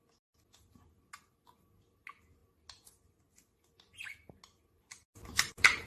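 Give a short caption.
Budgerigar chirping and chattering while it plays with hanging toys.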